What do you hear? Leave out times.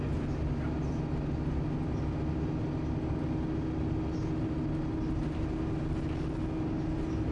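Cabin sound of a Scania K280UB city bus under way: the steady drone of its rear-mounted diesel engine and drivetrain mixed with road noise, with light rattles from fittings.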